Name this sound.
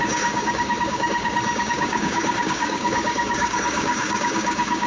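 piston ring filer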